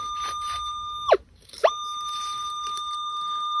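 Minelab Equinox 600 metal detector giving a steady high beep-tone that signals a buried target under the coil. About a third of the way in the tone slides down and cuts out. It slides back up half a second later and drops away again near the end.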